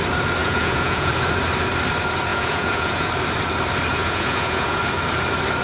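1987 GMC pickup's engine idling steadily, with a steady high-pitched whine over the running noise.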